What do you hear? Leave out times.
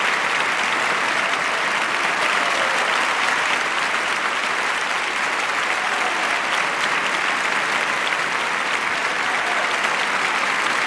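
Large audience and orchestra applauding steadily: dense, sustained clapping.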